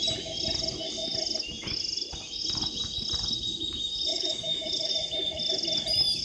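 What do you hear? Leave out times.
Night chorus of insects and frogs.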